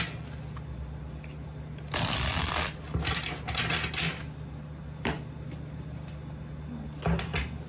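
A deck of tarot cards being shuffled by hand: a dense rush of sliding cards about one and a half seconds in, then scattered card clicks and taps, with a sharp tap near the end. A low steady hum runs underneath.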